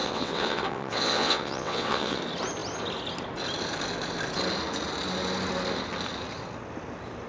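Child's bicycle coasting, its freewheel ticking steadily as a rapid ratcheting, with the tyres rolling on wet paving; the ticking fades away near the end.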